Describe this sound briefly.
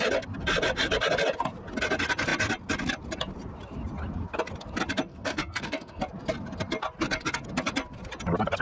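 Hacksaw cutting through a copper pipe, the blade rasping back and forth in repeated strokes.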